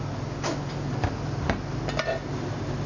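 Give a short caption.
Kitchen work sounds: scattered sharp clacks and knocks of utensils, a metal bowl and plates being handled, over a steady low hum.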